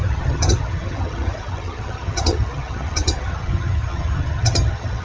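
Computer mouse button clicking about five times, most clicks heard as quick close pairs, over a faint low rumble.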